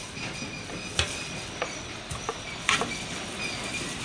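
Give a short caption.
Knife cutting a peeled mango into cubes on a plastic cutting board.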